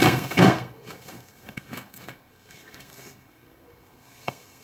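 An upturned metal ring cake tin knocked twice sharply against a cake plate, then a few lighter taps and clatter as the tin is worked loose and lifted off the baked cake. A small click follows about four and a half seconds in.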